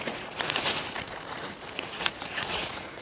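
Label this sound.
leaf litter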